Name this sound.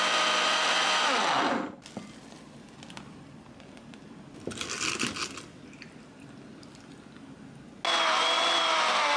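blender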